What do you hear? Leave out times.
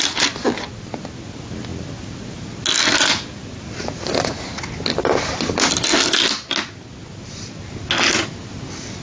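Dominoes clattering in short bursts of rapid clicks, about six of them, with faint scattered ticks in between.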